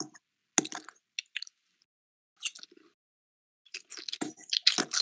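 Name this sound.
chewing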